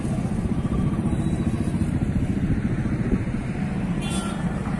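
Motorcycle engine running as it rides along a concrete flyover, a steady low pulsing that eases slightly near the end. A brief hiss comes about four seconds in.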